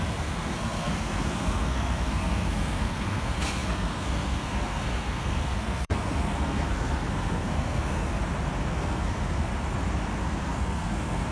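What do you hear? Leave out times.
Dense, steady roadway traffic noise from trucks, buses and cars passing on a wet multi-lane toll road, with tyres hissing on the rain-wet surface.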